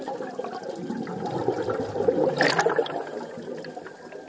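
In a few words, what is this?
underwater bubbles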